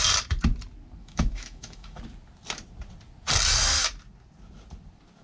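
Power drill run in two short bursts of about half a second each, at the start and about three and a half seconds in, removing a wheel from a small RC truck, with small clicks of parts being handled between.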